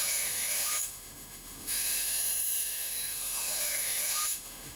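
Steel bevel of an Edo-style usuba knife pressed against a rotating wheel whetstone, smoothing out unevenness in the bevel: a grinding noise in two passes. The first ends about a second in, and the second runs from about two seconds to four and a half.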